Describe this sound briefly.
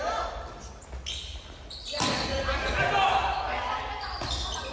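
A volleyball being hit during a rally.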